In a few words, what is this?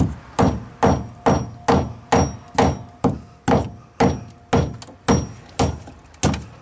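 hammer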